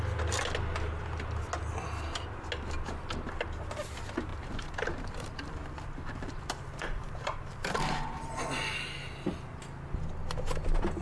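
Stock Subaru WRX top-mount intercooler being wiggled and lifted out of the engine bay: scattered knocks, clicks and a scrape as it works free of its hoses and brackets, over a steady low hum.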